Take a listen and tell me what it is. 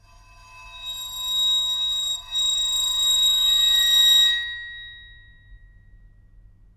Sound effects > Other
Bowing metal newspaper holder with cello bow 4
scary, atmospheric, effect, fx, metal, eerie, bow, horror